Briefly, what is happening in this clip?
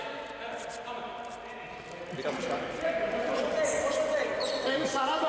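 Basketball game in a reverberant gym: players' voices and shouts over a bouncing ball.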